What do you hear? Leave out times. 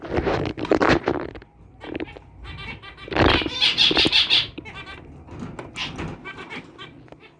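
Zebra finches calling.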